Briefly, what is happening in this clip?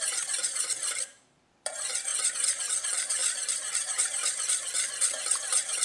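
Wire whisk beating an egg in a stainless steel bowl, the wires rapidly rattling and scraping against the metal.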